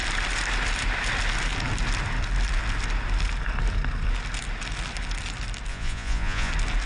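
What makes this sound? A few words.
wind noise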